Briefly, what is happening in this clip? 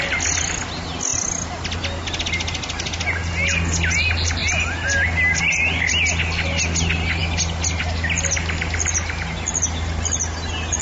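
Songbirds chirping and singing busily, with quick trills and rising and falling notes, over a low steady hum.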